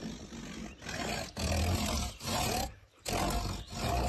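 Worm fiddling: a flat tool rubbed back and forth across the top of a sapling stake driven into the ground, about five strokes each roughly half a second long, starting about a second in. The vibration runs through the roots and soil to drive earthworms up to the surface.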